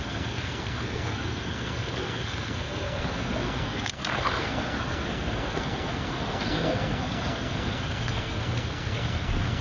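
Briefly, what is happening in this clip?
Steady rush of a small waterfall pouring into a pool, with a few sharp splashes as gharials snap at fish in the water.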